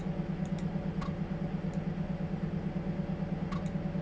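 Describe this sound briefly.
Steady low machine hum with a fast, even pulse, and a scatter of sharp clicks from a computer mouse as it works the menus.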